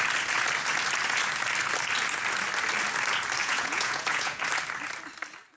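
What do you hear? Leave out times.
Audience applause: a few scattered claps.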